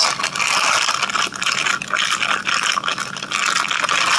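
Plastic packaging bag crinkling and rustling in the hands as it is worked open, with many small crackling clicks.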